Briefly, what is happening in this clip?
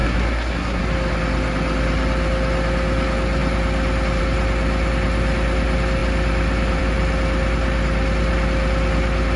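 Cummins ISB 6.7L turbo diesel running steadily, driving the hydraulic pump that powers the Altec aerial boom as it moves. A deep drone with a steady high tone over it.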